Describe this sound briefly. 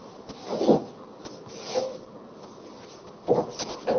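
Several short rustling, scraping noises over a faint steady hiss.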